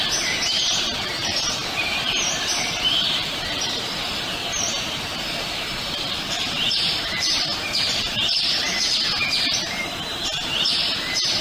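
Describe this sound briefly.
Songbirds chirping, many short high notes in bursts that come and go, over a steady background hiss of outdoor ambience.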